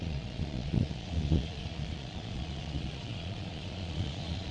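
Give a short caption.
Combine harvester running as it works a soybean field, drawing closer and growing louder, with a steady low engine note and a higher whine from the threshing machinery. Wind gusts buffet the microphone throughout.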